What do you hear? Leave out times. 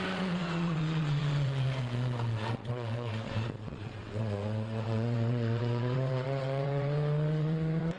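Ford Fiesta ST rally car's four-cylinder engine revving hard, its pitch climbing again and again and dropping sharply between climbs as the car accelerates, shifts and brakes around a tight course.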